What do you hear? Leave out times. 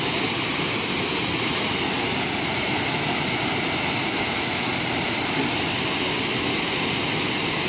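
A waterfall rushing: a steady, even noise of falling water that does not change.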